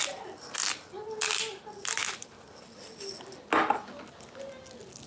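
Pepper mill grinding black pepper in four short strokes, evenly spaced about two-thirds of a second apart, then a single sharp knock about three and a half seconds in.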